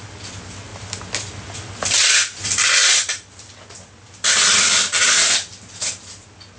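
Large plastic bag of dried lingzhi mushroom crinkling as it is handled, in several noisy bursts: two about two seconds in, a longer run about four seconds in, and a short one near the end, over a low steady hum.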